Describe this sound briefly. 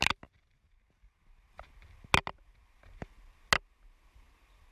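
Metal forceps bouncing against a GoPro's plastic housing: scattered sharp clicks.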